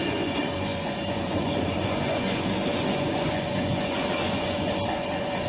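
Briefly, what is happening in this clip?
Train running along the track, heard from the front cab.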